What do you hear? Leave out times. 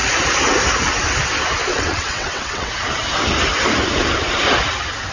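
Wind buffeting the microphone.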